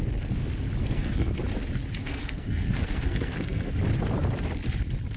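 Wind rushing over the microphone as a mountain bike rolls down a dry, rocky dirt trail, with the steady rumble of tyres on dirt and gravel and scattered small clicks and rattles from the bike.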